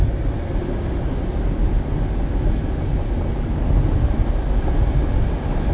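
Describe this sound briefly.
Vehicle driving on a dirt road.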